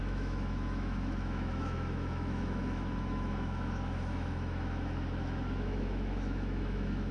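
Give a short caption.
Tractor engine running steadily while the tractor works with its pallet forks.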